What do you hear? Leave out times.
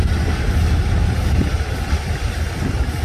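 Steady low engine rumble of a fast passenger ferry under way, with the rush of water along its hull.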